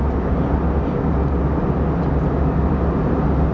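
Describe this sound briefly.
Steady cabin noise of an Airbus A320-232 in descent, heard inside the cabin beside its IAE V2500 engine: an even, deep rumble of engine and rushing air.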